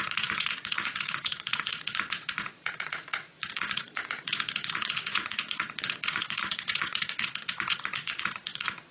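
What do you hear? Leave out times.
Continuous fast typing on a Think6.5 V2 gasket-mounted mechanical keyboard with lubed and filmed Durock POM Piano Black switches, an FR4 plate and ePBT keycaps: a dense run of keystroke clicks.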